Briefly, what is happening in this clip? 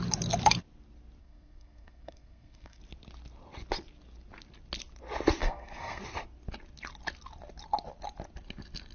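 Close-miked ASMR eating sounds.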